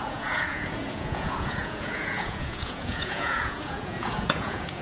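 Crows cawing over and over, a short caw every half second to a second, with short sharp scraping from a knife cutting through fish on a wooden block.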